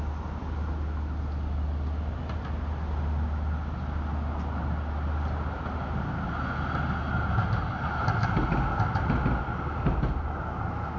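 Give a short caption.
Road traffic with a steady low rumble.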